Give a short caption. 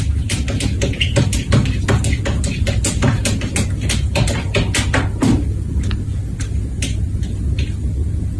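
A cat's paws and claws pawing and scratching at a blanket and the mat beneath, heard as many sharp, irregular clicks and taps in quick runs.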